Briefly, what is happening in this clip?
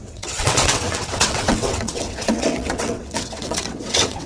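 Racing pigeons cooing in their loft, with frequent scuffles and clicks of birds moving about.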